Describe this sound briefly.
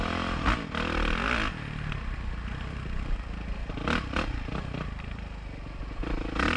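Yamaha dirt bike engine running under changing throttle as it is ridden over a rough dirt trail, with clattering and knocks from the bike over the ground.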